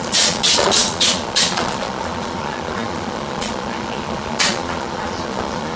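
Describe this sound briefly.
Sharp knocks and clicks from somewhere in the house.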